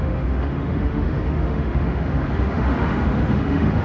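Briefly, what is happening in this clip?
Car driving through city traffic, a steady low engine and road rumble throughout.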